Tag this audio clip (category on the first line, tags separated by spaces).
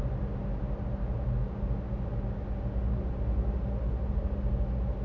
Soundscapes > Other
atmospheric ambient noise tube